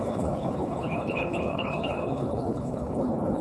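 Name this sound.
rooster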